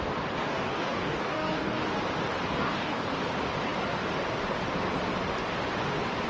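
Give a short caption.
Steady rush of water from a fast-flowing mountain headwater stream.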